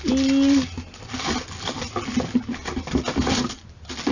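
Light clicks and rustling of packaging being handled, with a short steady hum about a quarter of a second in.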